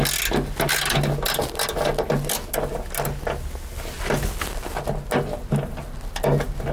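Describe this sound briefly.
Hand ratchet with a 10 mm socket clicking in repeated runs as it is swung back and forth to loosen trunk-lid hinge bolts, with a few louder clicks among them.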